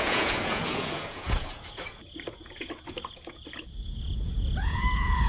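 The noise of an explosion dying away, then a run of small crackles and clicks. About four seconds in, a low engine rumble starts, and a steady pitched tone rises in over it, holds for about a second and a half and falls away.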